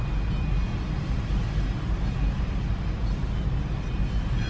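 Steady low rumble of a freight train rolling through a grade crossing, heard from inside a car waiting at the crossing. Faint high steady tones come in near the end.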